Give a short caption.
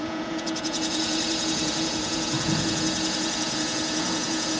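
Valve seat machining machine running steadily as its cutter machines the valve seats in a Skoda locomotive engine's cylinder head.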